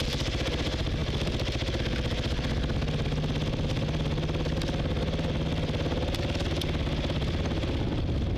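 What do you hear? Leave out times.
Dirt bike engine running loud and steady with little change in revs, with scattered knocks and clatter from the bike over rough ground.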